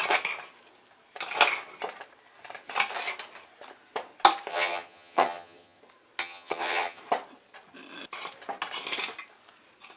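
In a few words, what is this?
spoon and pot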